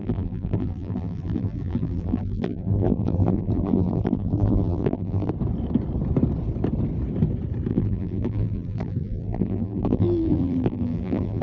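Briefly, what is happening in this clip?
Plastic alpine slide sled running down its track: a steady rumble with frequent quick clicks and knocks as it rides over the track's surface and seams.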